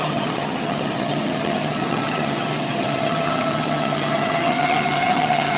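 Traxxas Spartan radio-controlled speedboat's electric motor running out on the water, a steady whine that steps up in pitch twice and grows louder near the end.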